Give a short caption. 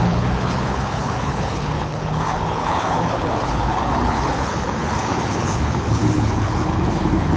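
Motorcycle engine idling with a steady low hum while road traffic passes alongside.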